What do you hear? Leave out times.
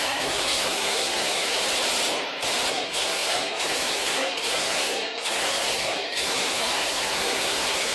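Vehicle-mounted machine gun firing long, almost continuous bursts at close range.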